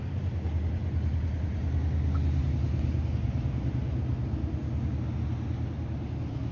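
Low, steady rumble of a motor vehicle's engine running close by on the street, swelling about half a second in and then holding.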